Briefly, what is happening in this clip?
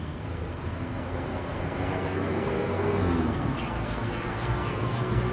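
Street traffic: engines running steadily.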